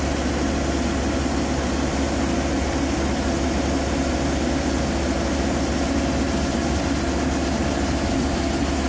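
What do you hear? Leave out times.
Vardhman track combine harvester running steadily with its unloading auger engaged, the engine's hum unchanging while threshed paddy grain pours from the spout into a trailer.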